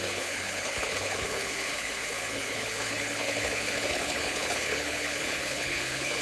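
Handheld electric mixer running steadily, its beaters whisking cake batter in a bowl; the motor's hum shifts slightly in pitch a few times.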